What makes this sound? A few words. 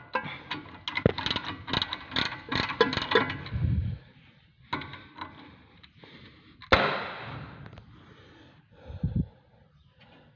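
ratchet wrench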